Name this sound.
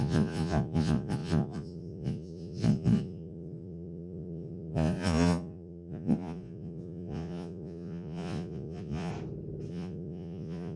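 spoon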